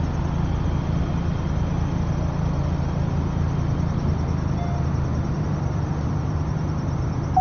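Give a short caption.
Outdoor ambience.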